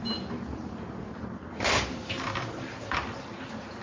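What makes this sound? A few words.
dishwasher door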